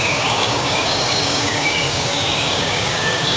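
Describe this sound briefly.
Nature ambience: scattered short bird chirps and calls over a steady, faint background hiss.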